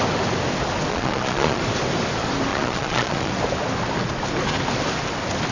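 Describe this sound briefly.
Open-sea waves washing and splashing around a swimmer, with the small splashes of his strokes scattered through the steady water noise.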